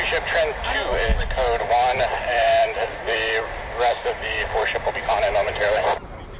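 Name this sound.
radio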